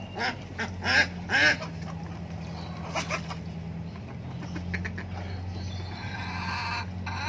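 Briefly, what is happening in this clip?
Domestic ducks quacking.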